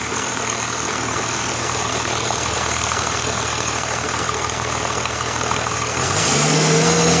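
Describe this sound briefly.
1993 Cummins 6BT 5.9L turbo inline-six diesel with an inline P-pump, test-run out of the vehicle and mostly idling steadily.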